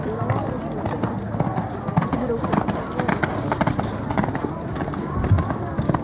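People talking in the background while a horse canters on a sand arena, its hoofbeats heard as soft thuds.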